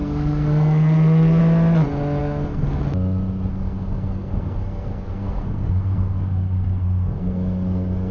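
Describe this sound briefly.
Yamaha Tracer 900 GT's 847 cc inline-three engine with an Akrapovic exhaust under way. It pulls through a few short rises early.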